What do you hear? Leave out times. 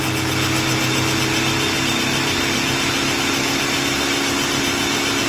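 Homemade mini lathe driven by a juicer motor on a speed controller, with a grinder mounted on it, running.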